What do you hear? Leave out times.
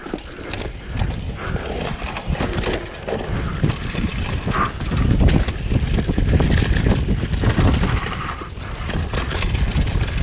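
Downhill mountain bike descending a dry dirt trail at speed: tyres crunching over dirt and ruts, with constant rattling and knocking from the bike over bumps. Wind buffets the body-mounted camera's microphone as a heavy rumble underneath.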